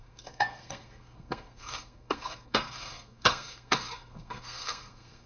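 Metal bench scraper scraping flour and dough scraps across a stone countertop: about eight short, sharp scrapes, some in quick succession.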